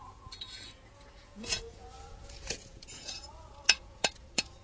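Eggs tapped against a metal cutting blade to crack them: a series of sharp clicks, the last three in quick succession near the end.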